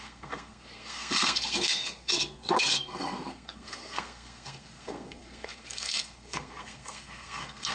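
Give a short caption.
Pencil scratching along a straightedge on a wooden board.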